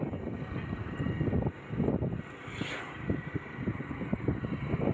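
Wind buffeting a phone's microphone on a moving scooter, in uneven gusts with a brief lull about one and a half seconds in and a short crackle about two and a half seconds in.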